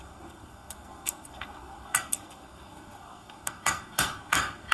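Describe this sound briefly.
Small ball-peen hammer peening over the pivot rivet of a pair of hand-forged steel scissors on an anvil.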